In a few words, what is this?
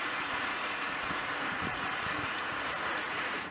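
vehicle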